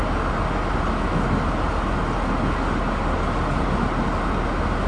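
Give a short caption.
GV-E400 diesel-electric railcar under way, heard from inside the car: a steady running noise of engine and wheels on rail.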